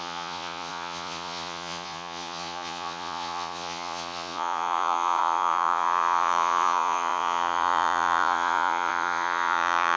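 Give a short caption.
Model Bachmann Class 37 diesel with a DCC sound decoder playing a Coastal Class 37/0 engine sound (English Electric V12) through an EM1 and Megabass speaker pair.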